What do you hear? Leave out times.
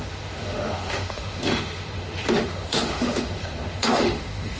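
A metal spatula stirring prawns in an aluminium kadai, knocking and scraping against the pan with about ten sharp, irregular clinks.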